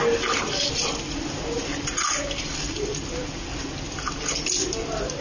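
A lemon squeezed by hand over a pan of diced apples: a few short, faint squelches as the juice is pressed out and drips into the pan, the clearest two near the middle and the end.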